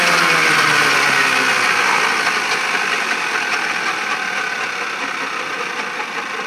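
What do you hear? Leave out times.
Large-scale radio-controlled AS350 helicopter hovering with its rotor and drive running steadily.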